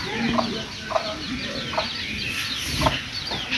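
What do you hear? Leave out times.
Chickens clucking faintly, short scattered clucks throughout, with many quick high chirps that slide downward over them.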